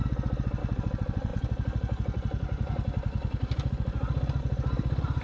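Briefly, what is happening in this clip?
2022 Royal Enfield Classic 350 Reborn's single-cylinder engine running under way on a dirt track, with a steady rapid pulse.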